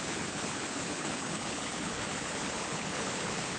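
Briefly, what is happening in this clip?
Floodwater rushing past in a swollen creek, a loud, steady rush of water.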